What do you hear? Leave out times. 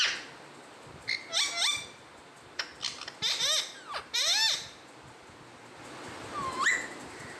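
Alexandrine parakeet calling: a run of short, shrill calls and squawks whose pitch swoops up and down, several in quick succession.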